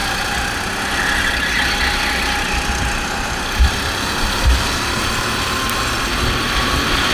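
Go-kart engine heard from onboard, its pitch rising and falling through the corners and climbing steadily near the end as the kart accelerates. Two low thumps come about three and a half and four and a half seconds in.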